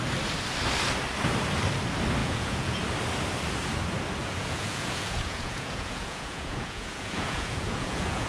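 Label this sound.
ocean waves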